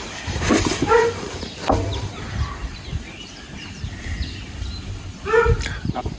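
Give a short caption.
A few faint, short animal calls over light knocks and handling noise.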